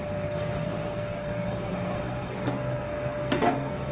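A low steady hum with two short clinks near the end, a light one and then a sharper one, as a plastic cooking-oil bottle knocks against a small steel pan while oil is poured in.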